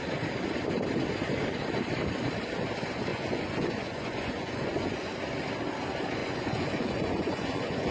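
Steady rushing wind noise from gusts around a bushfire and its fire whirl, buffeting the microphone.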